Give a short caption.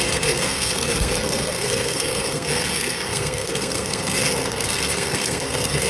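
Stick-welding arc of a 6011 electrode crackling steadily as the rod is whipped out and back along a weld on steel tube.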